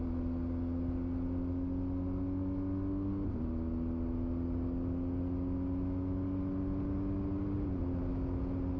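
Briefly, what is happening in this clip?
BMW GS Adventure motorcycle engine accelerating hard up through the gears.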